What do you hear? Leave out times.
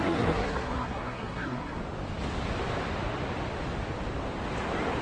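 Small ocean waves breaking and washing up a sandy beach.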